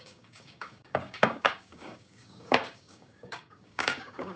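A handful of sharp wooden knocks and metallic clatters as pine blocks and a metal speed square are set down and handled on a wooden workbench, with a cluster of strikes near the end.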